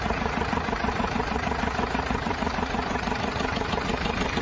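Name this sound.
tractor engine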